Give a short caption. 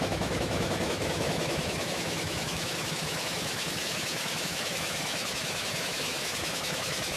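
Top fuel dragster's supercharged nitromethane-burning Hemi V8 running during a pit warm-up: a loud, steady, crackling racket.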